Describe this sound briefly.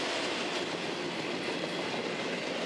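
Florida East Coast Railway intermodal freight train's double-stack container cars and trailer flatcars rolling past, a steady wheel-on-rail noise.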